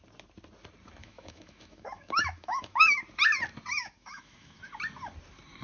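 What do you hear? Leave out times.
Young Siberian husky puppies whining and squealing in short wavering bursts.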